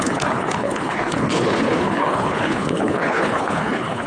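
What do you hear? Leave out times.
Aerial fireworks going off in quick succession.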